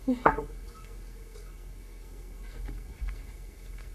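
A few faint clinks and taps of a metal spoon and a small ceramic bowl being handled and set down on a table, after a brief spoken word at the start.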